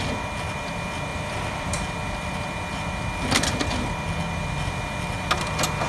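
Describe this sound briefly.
HP Color LaserJet Pro MFP M177fw running a copy job.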